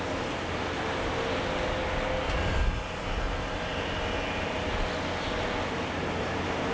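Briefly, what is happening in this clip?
Heavy diesel earthmoving machinery running steadily, with a steady engine hum.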